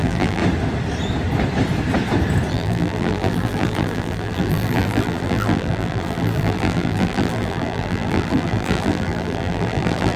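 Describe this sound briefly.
Indian Pacific's stainless-steel passenger carriages rolling past at speed: a steady rumble of wheels on rail with a continual run of sharp clicks from the wheels striking the rail joints.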